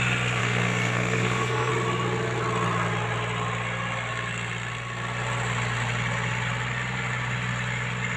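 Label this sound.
tractor engine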